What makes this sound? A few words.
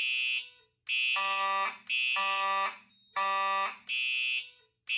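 fire alarm horn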